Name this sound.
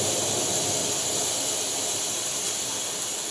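loudspeaker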